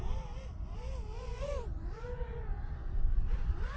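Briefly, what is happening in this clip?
T-Motor 2004 3000 kV motors and props of a five-inch toothpick quadcopter whining in flight, the pitch rising and falling with throttle.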